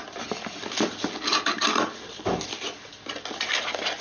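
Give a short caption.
Small cardboard product box being handled and opened.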